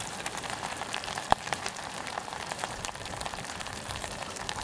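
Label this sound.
frying food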